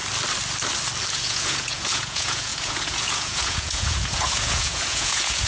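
Scraping, knocking and rustling from digging by hand in soil and dry leaf litter, with scattered sharp knocks and a low rumble about three and a half seconds in.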